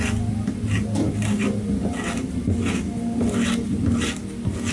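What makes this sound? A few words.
handling noise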